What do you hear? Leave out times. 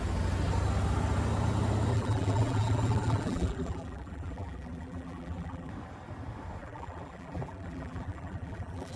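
Veteran car running along the road, its engine and road noise heard from on board.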